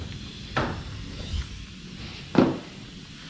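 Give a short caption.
Handling noises as rolls of masking tape are worked.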